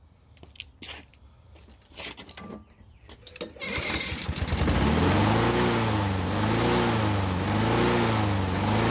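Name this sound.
lawnmower engine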